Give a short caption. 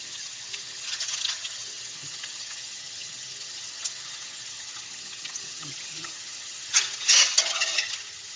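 Egg rolls shallow-frying in vegetable oil in a pan, a steady sizzle.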